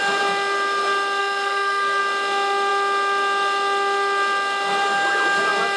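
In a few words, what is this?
CNC router spindle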